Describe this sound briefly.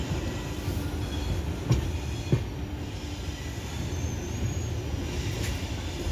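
Passenger train heard from on board, its wheels rumbling steadily over the rails, with scattered clacks over rail joints and points.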